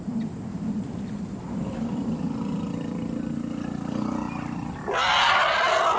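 Elephant vocalizing: a low rumble that grows over a few seconds, then a loud, harsh roar about four and a half seconds in that lasts just over a second and cuts off.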